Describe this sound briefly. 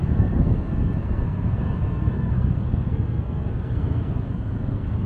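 Motorbike engine running under a passenger on the back seat, with the steady noise of surrounding city traffic.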